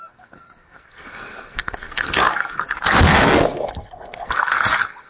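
Sea surf washing over an action camera at water level: rushing, splashing water on the microphone, loudest about three seconds in as the camera goes under, with another splash near the end.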